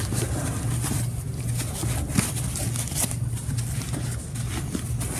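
Handling noise of a packed cargo-parachute deployment bag: canvas and cord rustling and scraping as hands twist up and tighten its tied-off top, with a few light knocks. A steady low hum runs underneath.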